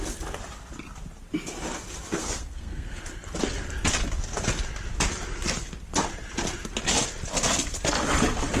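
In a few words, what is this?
footsteps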